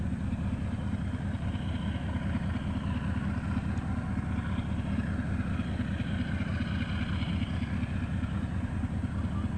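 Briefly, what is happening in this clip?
TE33AC diesel locomotive's horn.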